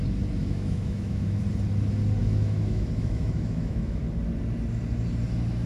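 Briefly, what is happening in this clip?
Car engine running and tyres rumbling on the road, heard from inside the cabin as a steady low drone, with a couple of brief louder bumps.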